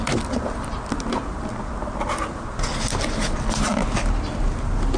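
Paperboard cake box handled in the hands, giving a few sharp clicks and creaks over a faint steady background.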